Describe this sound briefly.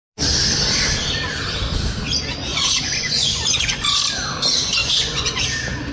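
Many aviary birds chirping and squawking together, short high calls overlapping densely.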